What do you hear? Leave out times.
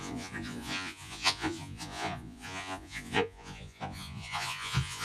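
Water splashing and dripping as plastic Dyson vacuum cleaner parts are washed by hand, with irregular knocks of plastic against plastic.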